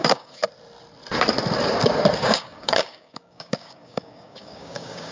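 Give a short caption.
Skateboard on smooth concrete: wheels rolling, with sharp wooden clacks of tail pops and the board landing back on the ground, several in quick pairs.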